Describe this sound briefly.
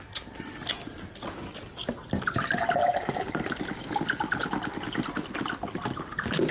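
Orange juice being poured from a pitcher into a drinking glass: a few sharp clicks.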